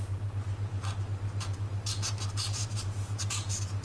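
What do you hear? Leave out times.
Felt-tip marker drawing on paper.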